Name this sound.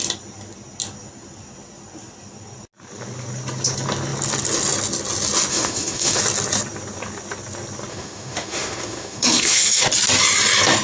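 ladle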